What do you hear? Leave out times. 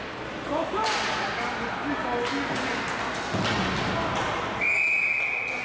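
Ball hockey play: sharp clacks of sticks on the ball and on each other, and knocks against the boards, with players shouting to each other.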